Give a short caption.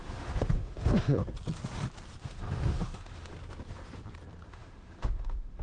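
Rummaging through trash in a dumpster: irregular knocks, clatter and rustling of bags and containers.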